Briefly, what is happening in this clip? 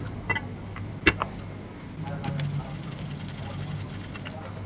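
Scattered light clicks and small metallic knocks from the aluminium housing parts of a Makita circular saw being handled while a bearing retainer screw is driven in with a screwdriver.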